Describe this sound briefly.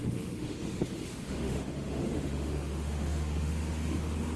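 Wind buffeting the microphone in a low, uneven rumble, with street traffic underneath.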